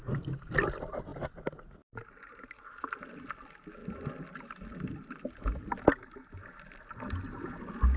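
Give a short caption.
Muffled underwater sound picked up by a GoPro Hero 7 in its waterproof housing: a steady hum with irregular low bumps and knocks as the camera and swimmers move through the water.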